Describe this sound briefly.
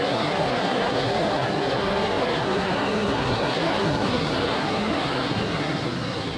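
Ocean surf breaking and washing up a sandy beach.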